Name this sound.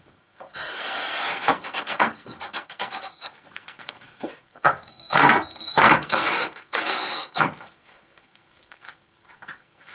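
wood scraping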